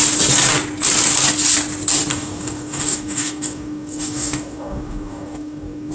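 Clear plastic curved ruler being slid and repositioned across paper pattern pieces on a table: a soft scraping rustle, then several light clicks and taps as it is set down and adjusted, fading to small scattered handling noises.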